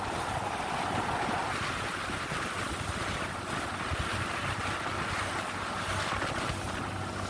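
Wooden fishing boat under way: its engine running steadily under water rushing along the hull, with wind buffeting the microphone.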